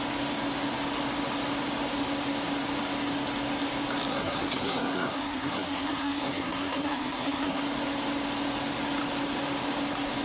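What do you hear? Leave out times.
A steady machine hum with one constant low tone and an even hiss, such as a computer's cooling fan or drive, with a few faint clicks here and there.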